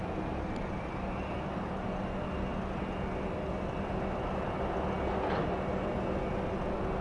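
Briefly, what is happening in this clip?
Steady drone of container-terminal machinery, straddle carriers and gantry cranes at work.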